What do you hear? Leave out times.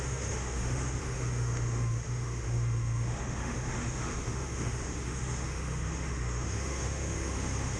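Off-road vehicle engine running steadily while driving a muddy trail, heard close up from a mount on the vehicle, its note shifting now and then with the throttle. A thin steady high whine sits over it.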